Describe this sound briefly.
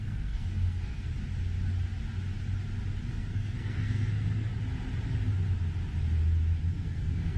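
Loud, steady low rumble of road traffic, with engine notes drifting up and down in pitch.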